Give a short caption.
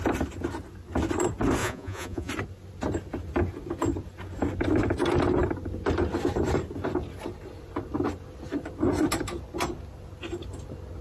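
Old steel band blade being worked off the band wheels of a Norwood HD36 sawmill: irregular metallic clicks, knocks and rattles as the blade and covers are handled, busiest in a few clusters.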